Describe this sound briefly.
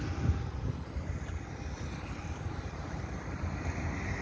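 Road traffic on a main highway, cars, trucks and motorcycles going by, their noise swelling and fading as each passes. Strong wind rumbles on the microphone underneath.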